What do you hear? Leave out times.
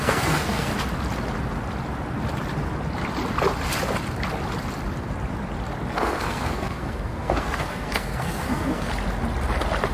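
Wading through a river: irregular splashes of legs moving through flowing water over the steady rush of the current, with wind on the microphone.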